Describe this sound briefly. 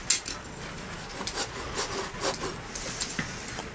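Kitchen knife sawing and slicing through a raw lamb joint, the blade rubbing and scraping along the meat and bone in short irregular strokes, with a few sharp knocks.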